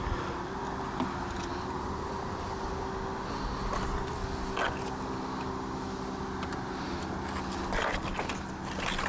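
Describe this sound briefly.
Footsteps on rock.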